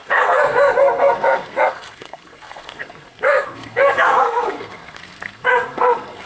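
A dog barking repeatedly: a quick run of barks, then single barks and short pairs.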